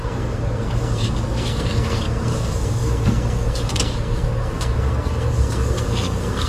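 A steady low mechanical hum throughout, with short scraping strokes of a fillet knife cutting along a pomfret's tough, scaly skin.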